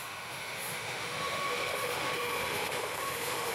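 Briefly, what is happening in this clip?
Two coupled PESA Elf 2 electric multiple units passing on a curve.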